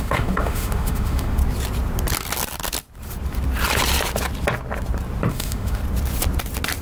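Oracle deck being shuffled and handled: a scatter of short flicks, slaps and rustles of card stock, with a brief pause about two and a half seconds in.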